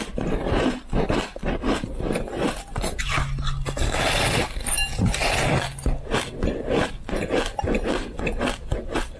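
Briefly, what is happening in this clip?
Crushed, crispy ice being bitten and chewed close to the microphone: a dense run of rapid, crisp crunches that carries on without a break.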